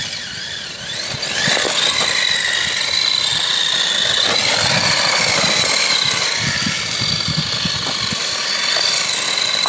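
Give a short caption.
Small electric motor and drivetrain of a 1/18-scale Latrax Rally RC car whining, its pitch rising and falling with the throttle, as the car drifts on asphalt on rear tyres wrapped in electrical tape.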